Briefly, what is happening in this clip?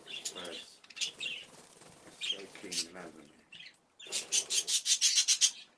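Budgerigars chirping in short high calls.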